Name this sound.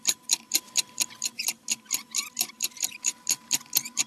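clock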